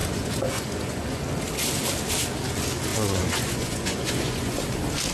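Kitchen knife knocking a few separate times on a wooden cutting board as steamed pork offal is sliced, over steady background noise. A brief murmur of a voice about two and a half seconds in.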